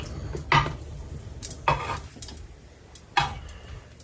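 Four sharp kitchen clicks, spaced irregularly over about three and a half seconds, some with a brief ring after them, from cookware or the stove being handled while the frying oil heats.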